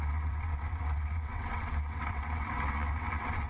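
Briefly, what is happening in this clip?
Gilera Runner 180 scooter's single-cylinder engine running steadily while riding at speed, heard on board, with road and wind noise.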